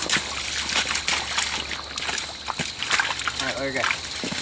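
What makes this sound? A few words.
insects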